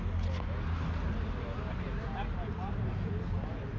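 A car's low engine rumble as it drives off through the lot, steady and lower than the moment before, with faint voices of people in the background.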